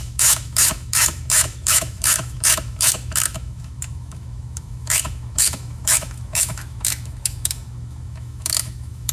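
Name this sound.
ratchet driver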